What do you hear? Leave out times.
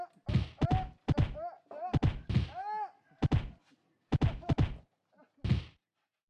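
Staged fight: a fast run of punch and kick thuds, well over a dozen, with short rising-and-falling cries between them.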